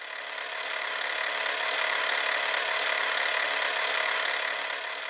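A steady mechanical running sound with a whirring hum, fading in at the start and beginning to fade out near the end.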